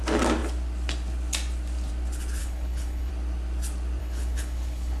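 Marker pen writing on paper: faint scratchy strokes with a few light clicks, over a steady low hum.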